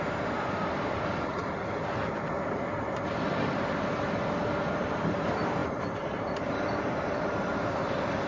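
Truck-mounted hydraulic loader crane with a scrap grab at work: the truck's engine and hydraulic pump running steadily with a constant hum and faint whine, and a few faint clicks as the boom swings.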